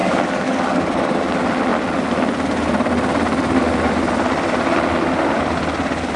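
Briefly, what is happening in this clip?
UH-60 Black Hawk helicopter's rotors and twin turboshaft engines running, fairly quiet and steady, as it flies in and sets down.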